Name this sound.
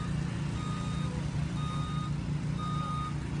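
mixer truck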